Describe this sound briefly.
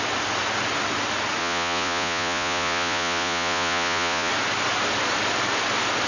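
Electric fans running.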